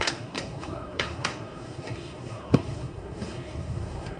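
A handful of light, irregular taps and clinks of a plastic container and metal spatula against a metal kadhai as grated amla is tipped into the pan.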